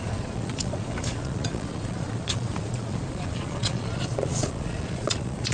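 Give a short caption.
Eating noises: chewing of stir-fried noodles and scattered sharp clicks of chopsticks against ceramic plates at irregular times, over a faint steady low hum.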